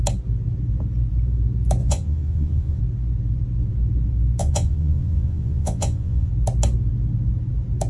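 Computer mouse button clicked six times at uneven intervals, each a quick press-and-release double click, advancing a photo slideshow to the next picture. A faint low hum runs underneath.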